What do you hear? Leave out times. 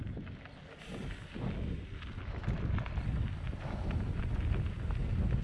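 Wind buffeting an action camera's microphone: a heavy, uneven rumble that swells and eases, with scattered light crackles over it.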